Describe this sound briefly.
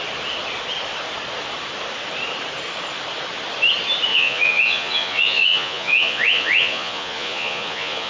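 Male Japanese paradise flycatcher singing.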